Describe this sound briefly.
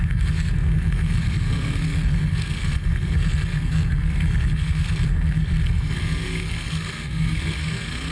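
Demolition-derby pickup's engine, heard from inside the cab, revving hard and continuously, its pitch rising and falling again and again as the stuck truck spins its wheels in a smoky burnout.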